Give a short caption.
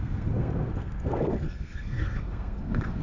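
Strong wind buffeting the microphone over choppy open water: a steady low rumble with irregular louder surges.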